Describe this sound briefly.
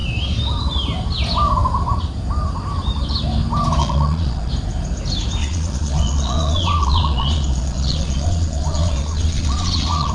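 Several wild birds chirping and calling, with one short call phrase repeated again and again, over a steady low background rumble.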